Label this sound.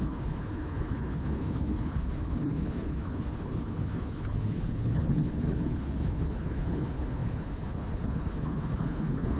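ambient noise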